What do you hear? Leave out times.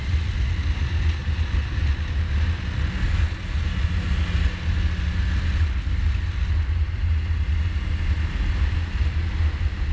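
2015 Ducati Multistrada's L-twin engine running at road speed, its note rising and falling a little, under a steady, heavy low rumble of wind and road noise.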